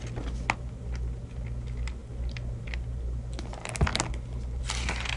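Pages of a paper booklet being turned and handled: scattered soft clicks and rustles, with a small thump a little before the end and a longer rustle near the end. A low steady hum runs underneath.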